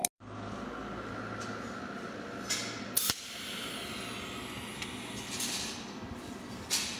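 Cold welding machine humming steadily, with several short sharp snaps spread through it as the tungsten needle fires weld pulses to tack a small ring in place.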